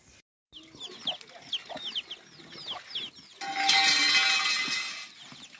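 Chickens calling, with many short falling peeps and clucks. A louder, harsh call that lasts about a second and a half comes a little past halfway.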